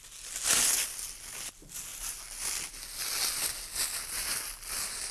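Clear plastic stretch wrap being pulled off and crumpled: crinkling and rustling, loudest about a second in, then softer and uneven.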